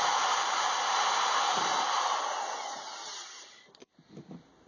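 Electric drill running steadily as its bit bores through a white PVC end cap. The drill winds down and stops about four seconds in, followed by a few light knocks.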